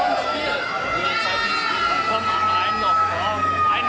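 Crowd of people talking and calling out over one another, with a long high steady tone that falls slightly in pitch held through most of it.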